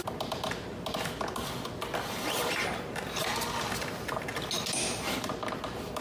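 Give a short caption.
Scattered small metallic clicks and scrapes of a wrench working the rocker-arm adjusting nuts on a Honda GCV160/GCV190 engine's valve train.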